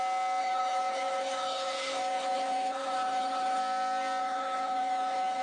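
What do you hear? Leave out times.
Carbide 3D spindle on a Shapeoko 5 Pro CNC router running with a steady hum.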